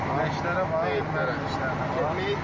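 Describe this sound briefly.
Steady low drone of a vehicle's engine and road noise heard from inside the moving vehicle, with men's voices talking over it.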